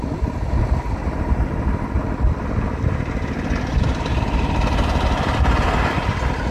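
Backpack electrofishing unit buzzing steadily with a thin high whine as its pole probes the pond bank, over a low rumble.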